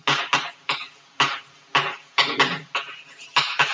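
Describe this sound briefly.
Chalk writing on a blackboard.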